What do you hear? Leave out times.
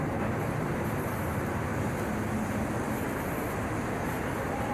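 Steady city street noise: a low, even rumble of traffic.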